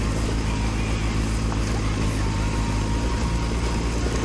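Honda CBR600RR sport bike's inline-four engine running steadily while the bike rides along a gravel dirt track.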